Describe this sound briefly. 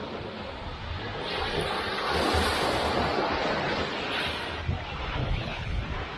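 Small waves breaking and washing up a sandy shore, with wind buffeting the microphone.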